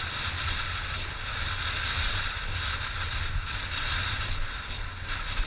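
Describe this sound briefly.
Honda XR600's single-cylinder four-stroke engine running steadily under way, with wind noise on the microphone.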